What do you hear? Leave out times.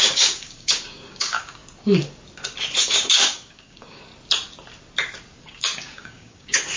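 Eating sounds.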